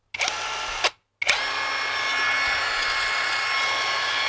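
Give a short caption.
Hukan X4 Pro cordless impact wrench running free with no load, in trigger bursts.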